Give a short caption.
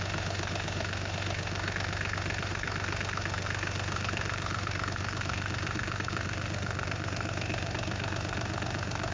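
Volvo Penta D1-30B three-cylinder marine diesel idling steadily with an even rhythmic beat, run to circulate radiator flush through its cooling system.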